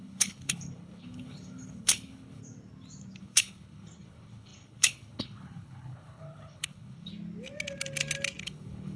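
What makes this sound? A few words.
crossbow trigger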